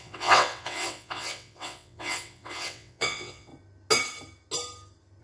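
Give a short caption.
A kitchen knife scraping chopped dill off a wooden cutting board into a glass salad bowl, in about a dozen quick strokes.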